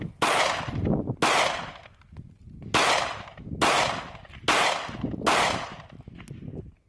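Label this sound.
pistol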